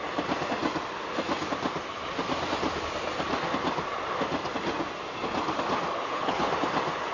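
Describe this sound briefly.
Passenger train hauled by a WAP-5 electric locomotive passing at speed.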